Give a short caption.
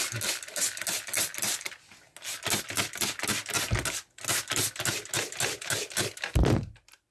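Hand trigger spray bottle pumped rapidly again and again, a quick run of short hissing spritzes misting a reptile terrarium to raise the humidity.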